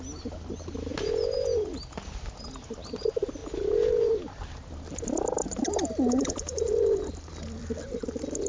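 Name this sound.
pigeon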